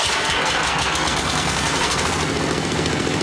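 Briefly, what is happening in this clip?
22 HP single-cylinder diesel engine of a pellet mill started on its electric starter, catching at once and running with a fast, steady, thudding firing beat.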